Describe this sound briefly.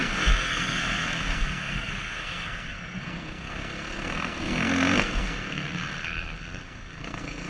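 Motocross dirt bike engine heard from the rider's helmet camera, revving up and dropping back again and again as the bike accelerates and slows around the track. Two sharp knocks stand out along the way.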